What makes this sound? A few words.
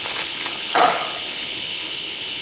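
paper wrapper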